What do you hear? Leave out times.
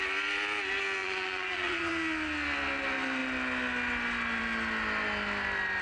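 Yamaha YZF-R6 inline-four engine at high revs, heard from a camera on the bike's tail at speed.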